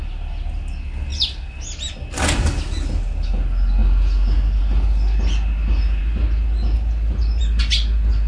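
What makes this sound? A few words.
bird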